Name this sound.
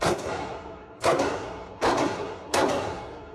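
pistol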